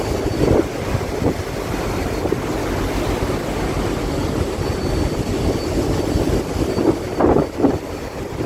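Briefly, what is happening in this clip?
Strong wind buffeting the microphone and rough seas breaking and rushing around a ship's stern, over a low rumble.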